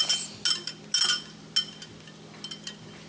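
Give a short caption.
Metal wire whisk beating eggs in a glass bowl.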